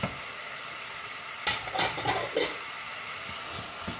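Chopped onion and garlic sizzling in oil in a stainless steel pot while a wooden spoon stirs them, knocking and scraping against the pot four times in quick succession about halfway through.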